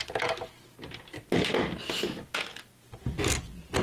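Scattered light clicks and taps of small plastic Qixels cubes and parts being handled on a table, with a brief soft hiss about two seconds in.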